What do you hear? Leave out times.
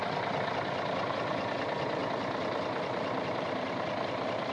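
Scania 111 truck's turbocharged 11-litre six-cylinder diesel engine running steadily, with no revving.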